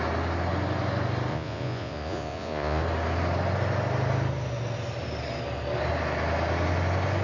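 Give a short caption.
Scania V8 diesel truck engine heard from inside the cab while driving, a steady low drone.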